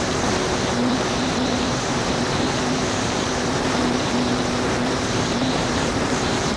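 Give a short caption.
A radio-controlled airplane's motor and propeller running steadily in flight, recorded on the onboard camera under heavy wind rush over the airframe.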